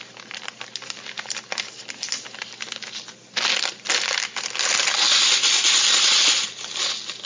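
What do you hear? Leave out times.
A clear plastic bag of reindeer food mix crinkling as it is handled.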